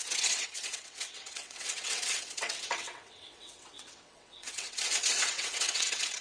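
Plastic instant-noodle wrapper crinkling as a dried ramen block is pulled from it and dropped into a pan of simmering water, in two spells with a quieter moment in the middle.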